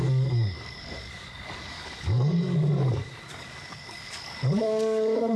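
Young male African lion roaring, three long calls that each rise and fall in pitch, the third the longest and loudest. These are contact roars, calling out to locate a separated brother.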